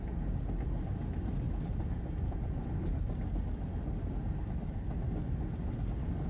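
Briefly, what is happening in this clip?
Steady low rumble of a car driving at speed: engine and tyre noise on the road.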